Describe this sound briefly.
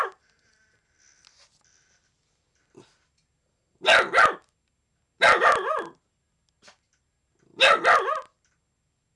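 Young American bulldog and Jack Russell terrier mix alarm-barking at someone in the yard: a low growl that breaks into a bark.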